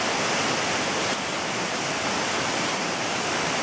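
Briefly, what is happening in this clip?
Whitewater of a fast mountain river rushing over rocks: a loud, steady, unbroken rushing noise.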